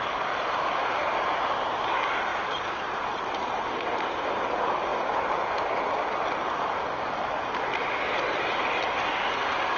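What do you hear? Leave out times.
Model train rolling along its track, heard from a camera riding on one of its cars: a steady running noise of wheels and motor, with a few faint clicks.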